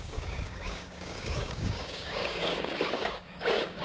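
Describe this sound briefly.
Small electric RC buggy driving off-road.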